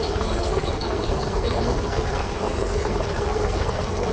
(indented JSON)
{
  "title": "villa roccabella le pradet",
  "description": "traitements des eaux de pluie",
  "latitude": "43.11",
  "longitude": "6.00",
  "altitude": "55",
  "timezone": "Europe/Berlin"
}